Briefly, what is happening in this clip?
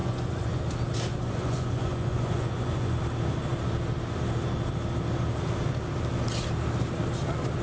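Inside a moving coach: a steady low engine drone with tyre and road rumble.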